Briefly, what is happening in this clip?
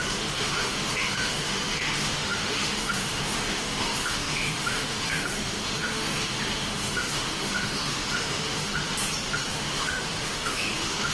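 Water dripping over a steady hiss of running water: a quick, fairly even patter of small drops with scattered sharper plinks.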